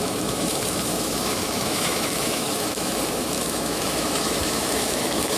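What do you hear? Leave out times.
A handheld gas blowtorch running with a steady hiss as it flame-sears abalone and turban-shell skewers on a griddle.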